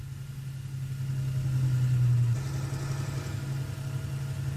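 Heavy towing tractor's engine running steadily, a low drone that swells about two seconds in and then eases back slightly.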